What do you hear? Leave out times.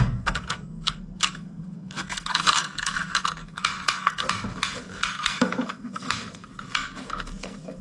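Hard plastic toy guns being handled: clusters of sharp clicks and clatters as they are picked up, worked and set down among other toys, over a faint steady low hum.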